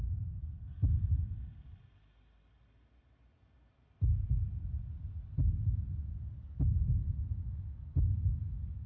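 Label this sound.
soundtrack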